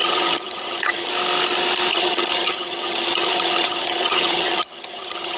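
Irregular light plastic clicks and scrapes as the snap-fit clips holding the Sony HDR-AS20 action camera's plastic inner frame are pried apart by hand.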